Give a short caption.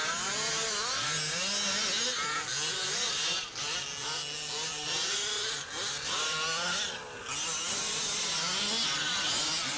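Several radio-controlled buggies racing on sand, their small engines buzzing and revving up and down in pitch, overlapping, with short dips as they let off.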